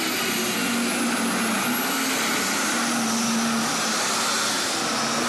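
Allis-Chalmers D21 pulling tractor's diesel engine running flat out under load as it drags the sled down the track, loud and steady, with heavy black exhaust smoke marking full power.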